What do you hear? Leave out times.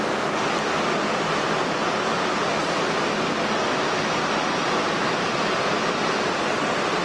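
New York City Subway train running through an underground station, a steady loud rumble of wheels on rail.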